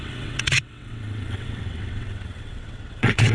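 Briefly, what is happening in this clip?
ATV engine running at low trail speed, its pitch rising and falling with the throttle and easing off briefly a few times. Sharp knocks break in now and then.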